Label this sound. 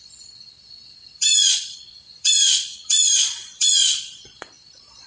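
bird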